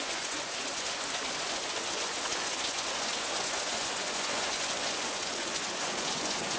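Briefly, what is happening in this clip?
Heavy rain mixed with hail pelting pavement: a steady, dense hiss.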